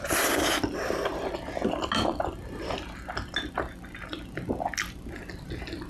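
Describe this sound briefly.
Close-miked eating of spaghetti.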